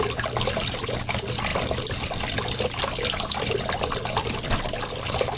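Small tabletop cascade fountain running: water splashing and trickling steadily from its tiered bowls into the pebbled basin below.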